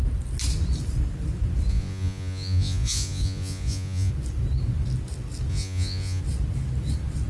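Straight razor scraping through lathered, two-week-old beard stubble: a run of faint, crisp, short rasping strokes, with a few sharper clicks, over a low rumble.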